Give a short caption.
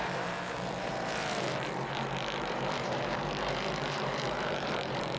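LMP3 prototype and GT3 racing cars passing one after another at speed.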